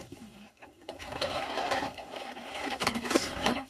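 A hiker's footsteps scuffing and crunching on rock and grit while climbing down a steep rocky gully, heard as a dense run of irregular scrapes that starts about a second in and stops just before the end.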